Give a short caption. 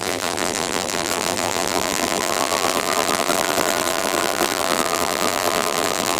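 CNY E900 computerized embroidery machine stitching, its needle running in a fast, steady rhythm, running smoothly without thread breaks.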